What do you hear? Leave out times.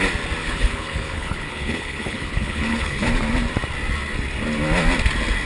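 Two-stroke enduro motorcycle engine under riding load, its pitch rising and falling again and again with throttle and gear changes.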